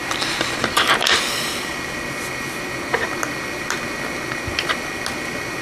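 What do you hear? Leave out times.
Hard plastic Lego Bionicle parts clicking as they are snapped and pressed together by hand, with pieces knocking on a wooden table. The clicks are irregular and scattered.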